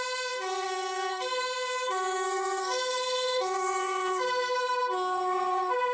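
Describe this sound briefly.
Fire truck engine fading as it pulls away.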